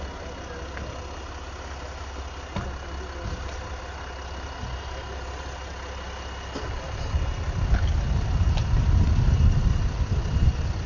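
Range Rover engine running low and steady at idle, then a heavier, rougher low rumble from about two-thirds of the way through as the car creeps off.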